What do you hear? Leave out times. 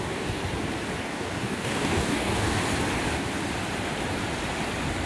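Whitewater river rapids rushing steadily, a dense, even hiss.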